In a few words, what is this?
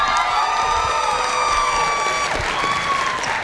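group shouting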